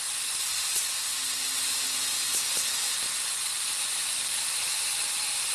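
Steady high-pitched hiss of corona discharge from a high-voltage ion lifter powered up, with a few faint ticks.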